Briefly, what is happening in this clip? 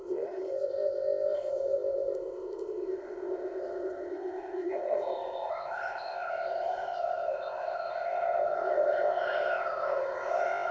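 A wolf pack howling in chorus.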